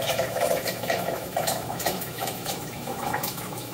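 Thickened sauce trickling and dripping from a tilted pot into a glass container, faint, with a light clink at the start and the drips thinning out toward the end.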